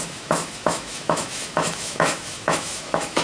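Pencil drawing on paper: about ten short, quick strokes in a steady rhythm, two or three a second, faint.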